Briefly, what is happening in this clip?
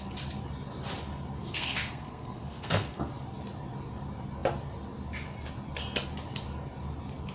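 Homemade slime and a plastic bag being handled by hand: scattered crinkles, clicks and small pops.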